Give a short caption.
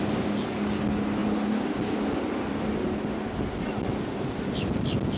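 Breaking surf and wind buffeting the microphone as a center-console boat runs through rough inlet waves.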